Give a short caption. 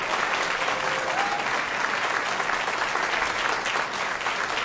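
Large audience applauding steadily, a dense unbroken patter of clapping that neither builds nor fades.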